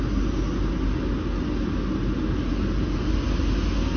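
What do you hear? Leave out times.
Automatic shrink-wrap packaging machine running: a steady mechanical hum that does not change, with a few short clicks and brief high hissing sounds at times.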